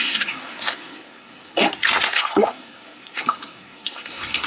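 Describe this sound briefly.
Water dripping and sloshing amid irregular clicks, knocks and rustles of fishing tackle being handled by an angler at the water's edge.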